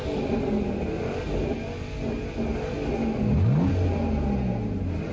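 Dodge Charger's engine revving, with one quick rising rev about three and a half seconds in, the loudest moment.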